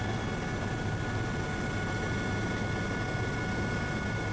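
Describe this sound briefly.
Helicopter in flight heard from inside the cabin: a steady, unchanging drone of rotor and engine with a low rumble underneath and a few steady high-pitched whining tones on top.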